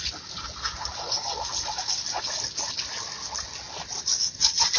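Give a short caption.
Water from a garden hose spray nozzle spattering onto white plastic patio chairs: an uneven hiss of spray and splashes that surges and eases as the spray moves across the chairs.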